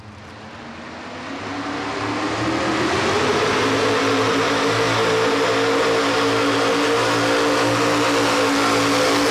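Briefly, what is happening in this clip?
Economy hot rod pulling tractor engine running steadily.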